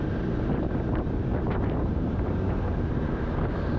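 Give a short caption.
A motorcycle in motion, with wind rushing over the microphone and the engine running underneath.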